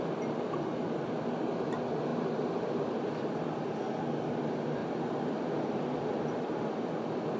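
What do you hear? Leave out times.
Magnetic stirrer running steadily at high speed, spinning the stir bar in a beaker of solution: a constant mechanical hum that does not change.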